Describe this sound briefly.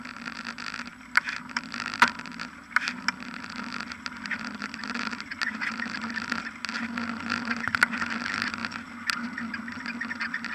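Bicycle riding noise picked up by a front-mounted action camera: tyre and wind rush with scattered clicks and knocks from the bike and the mount.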